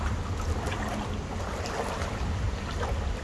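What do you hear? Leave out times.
Stream water flowing and trickling, a steady splashy wash with small splashes scattered through it, over a steady low rumble.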